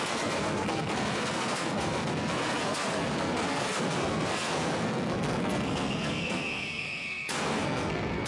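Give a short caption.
A mascletà firecracker barrage: a dense, continuous rattle of firecrackers going off in rapid succession.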